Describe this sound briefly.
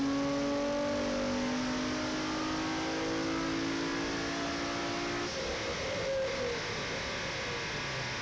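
Infiniti G35's 3.5-litre V6 being run on a chassis dyno: a few short throttle blips.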